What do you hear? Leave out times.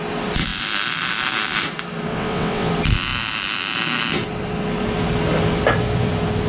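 MIG welder laying tack welds on a steel mower-deck bracket.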